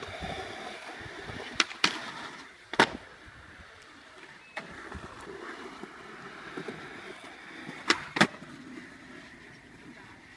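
Skateboard wheels rolling on concrete, broken by sharp clacks of the board hitting the ground: a quick pair about two seconds in, a single one a second later, and another quick pair later on.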